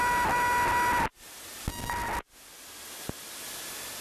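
Light-aircraft cockpit noise picked up on the headset intercom: a steady hiss with a thin high whine that cuts out abruptly about a second in and again about two and a half seconds in, then comes back as a quieter hiss that slowly grows louder.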